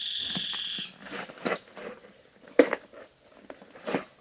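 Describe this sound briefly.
Knocks, clicks and rustles of plastic bowls and wet fibre being handled and shifted.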